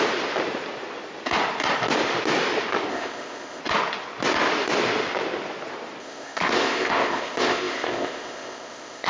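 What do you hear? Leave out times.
Aerial firework shells bursting in quick succession.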